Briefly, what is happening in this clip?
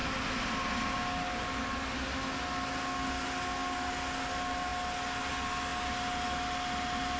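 Ingersoll Rand SSR-EPE50 50 hp air-cooled rotary screw air compressor running, a steady drone with several held tones.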